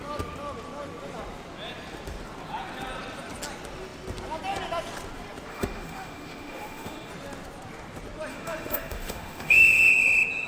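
A referee's whistle blown once near the end, a single shrill blast of under a second that stops the wrestling, over coaches' and spectators' shouts and a few thuds of bodies on the wrestling mat.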